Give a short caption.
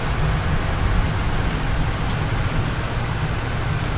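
Crickets chirping steadily in an even, pulsing rhythm over a low background rumble.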